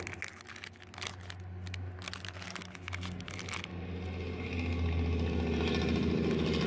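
Foil anti-static bags crinkling and crackling as they are handled and torn open. About halfway through, a vehicle engine starts to be heard running, growing steadily louder.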